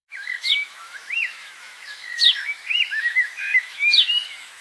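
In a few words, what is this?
rooster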